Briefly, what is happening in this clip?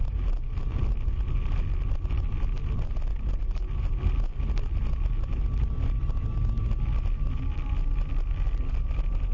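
Steady low rumble of a car driving, heard from inside the cabin: engine and road noise with a faint steady whine.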